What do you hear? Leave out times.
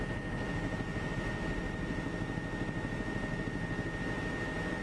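Helicopter engine and rotor noise heard on board in flight: a loud, steady drone with one high, unchanging whine over it.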